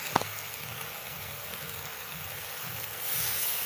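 Snail curry sizzling in a steel wok on a gas stove, with a single clink about half a second in. About three seconds in, the sizzle grows louder as the rinse water from the spice-paste bowl is poured into the hot pan.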